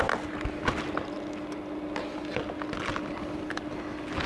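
Seam tape being cut and peeled up off a plastic crawl space vapor barrier: a short, loud crackling rip right at the start, then faint rustling and crinkling of the plastic sheet. A faint steady hum runs underneath.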